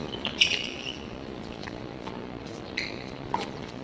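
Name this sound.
tennis ball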